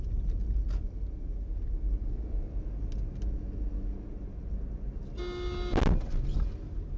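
Heavy low road and engine rumble from a moving car as picked up by a dashcam. About five and a half seconds in, a car horn sounds for under a second and ends in one loud bang.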